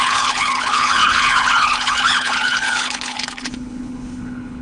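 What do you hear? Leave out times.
A whiteboard being wiped clean.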